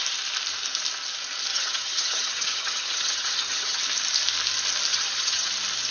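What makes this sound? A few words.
frying pan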